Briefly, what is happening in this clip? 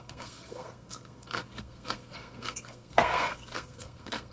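A man eating wide kalguksu noodles in black-bean sauce.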